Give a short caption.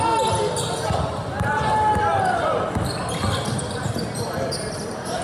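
A basketball being dribbled and bouncing on a hardwood gym floor during a game, under steady indistinct chatter and calls from players and spectators.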